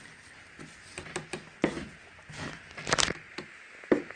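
Scattered light clicks and taps of a thin metal painting tool being handled over a tile and taken to a glass dish of alcohol ink, with a tight cluster of louder clicks about three seconds in.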